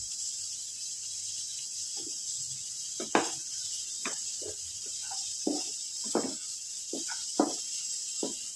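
Spatula scraping and knocking against a nonstick frying pan while stirring a thick vegetable and potato filling, in irregular strokes from about one and a half seconds in. A steady faint hiss runs underneath.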